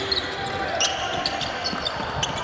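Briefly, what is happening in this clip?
Live basketball game sound in a large hall: the ball bouncing on the hardwood court amid voices calling out on and around the court.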